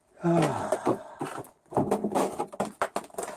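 A short exclamation, "Ah!", about half a second in, then a run of scuffs, knocks and rustling from moving about among wooden boards and debris.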